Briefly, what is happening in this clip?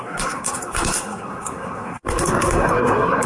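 Charcoal forge fire crackling and popping with sharp irregular snaps over a steady rushing noise, as a steel blade heats in the coals.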